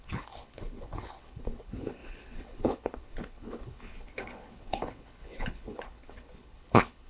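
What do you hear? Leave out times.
Close-miked chewing and biting of a Valrhona chocolate financier: a steady, irregular run of small mouth clicks and smacks.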